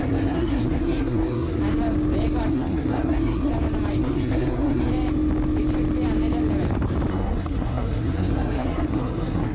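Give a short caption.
Sport motorcycle engine running at a steady cruise with wind rushing over the microphone.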